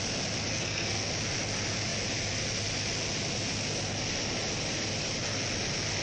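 Small propeller plane heard from inside the cabin in flight: a steady, loud engine drone with a low hum under a constant rush of engine and air noise.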